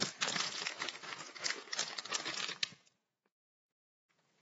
Sound effects > Other
FOODEat Cinematis RandomFoleyVol2 CrunchyBites Food.Bag Bruschetta Rustle Several Freebie
This is one of the several freebie items of my Random Foley | Vol.2 | Crunchy Bites pack.